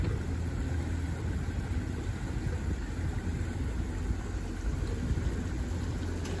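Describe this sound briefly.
Bobcat E35 mini excavator's diesel engine running steadily as the arm and bucket work.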